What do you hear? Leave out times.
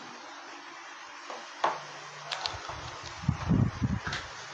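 Things being handled on a wooden desk as a whiteboard eraser is set down and a marker picked up: a few light clicks.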